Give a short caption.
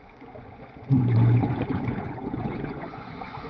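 Scuba diver's regulator breathing, heard through an underwater camera housing.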